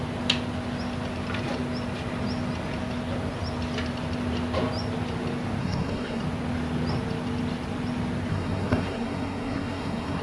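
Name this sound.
bird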